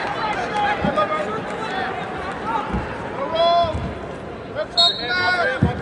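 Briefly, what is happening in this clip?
Arena crowd and coaches shouting over a wrestling bout.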